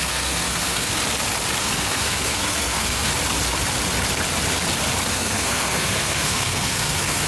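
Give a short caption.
Fountain jets splashing into a rough stone basin, making a steady rush of falling water.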